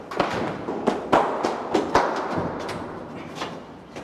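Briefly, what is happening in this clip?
Hard-soled shoes on a concrete floor.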